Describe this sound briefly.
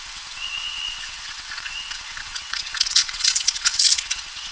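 Raccoon crunching and picking at seed and nuts on a wooden deck railing: scattered clicks.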